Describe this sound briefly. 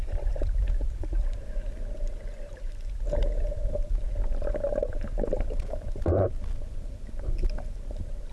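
Muffled underwater sound picked up by a GoPro camera in its waterproof housing: a constant low rumble of water moving against the camera, with a steady drone, scattered clicks and brief gurgling swells as the snorkelers and bubbles move around it.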